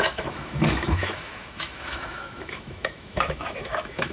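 Light clicks and knocks of the portable ultrasound scanner's plastic case and cables being handled and set down, a scattered handful of short taps with the loudest about a second in.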